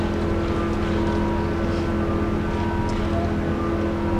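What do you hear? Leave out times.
A steady, unchanging engine hum, like a vehicle engine idling.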